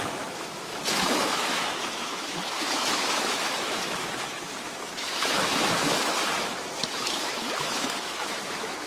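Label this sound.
waves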